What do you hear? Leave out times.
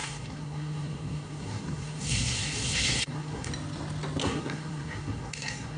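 Chopsticks stirring noodles in a saucepan of simmering soup, clicking against the pan many times in quick succession, over a steady low hum.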